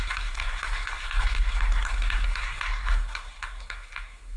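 Small audience applauding, individual hand claps distinct rather than blended, dying away near the end.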